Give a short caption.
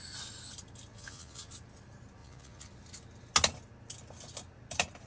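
Scattered light clicks and knocks of a metal camping stove, its gas canister and a metal mug being handled on a wooden table.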